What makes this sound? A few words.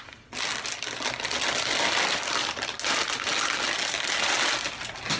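plastic bag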